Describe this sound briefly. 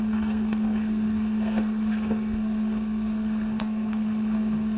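A steady electric hum from a small motor, with a few scattered sharp clicks and handling knocks on top.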